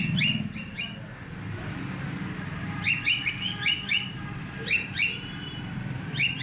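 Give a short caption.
Cockatiels chirping: bursts of quick, repeated short chirps, with a few short held whistled notes between them, over a steady low background rumble.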